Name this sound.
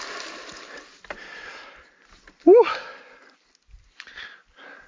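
breathing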